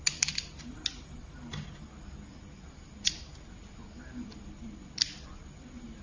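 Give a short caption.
Sharp plastic clicks from a W5 Judgement Joker Beyblade top being put together and handled in the hands, its parts snapping and twisting into lock.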